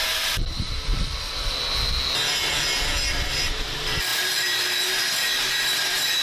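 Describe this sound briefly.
Angle grinders grinding and sanding steel parts, the motor whine bending in pitch as the disc bites into the metal.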